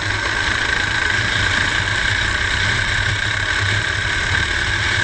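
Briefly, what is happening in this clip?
Racing kart's engine running hard at race pace, heard from a camera mounted on the kart.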